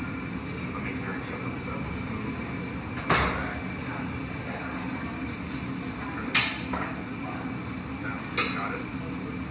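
Glassblowing studio furnace and fan running with a steady low roar as a steel blowpipe is rolled on the bench. Three sharp metallic knocks come from the tools and pipe against the bench: a loud one about a third of the way in, then one at about two-thirds and one near the end.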